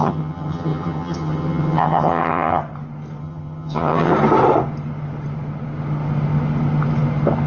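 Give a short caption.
Wet chewing and mouth sounds of someone eating rice and fried fish by hand, coming in short clusters, over a steady low hum.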